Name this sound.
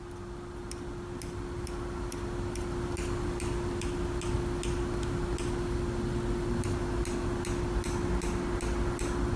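scissors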